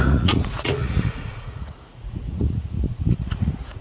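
Wind rumbling unevenly on a handheld camera's microphone, with handling noise and a few light knocks near the start as the camera is moved.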